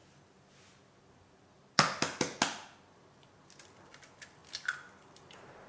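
An egg is tapped four times in quick succession on a flat worktop to crack the shell. Softer clicks follow as the shell is pulled open over a glass bowl.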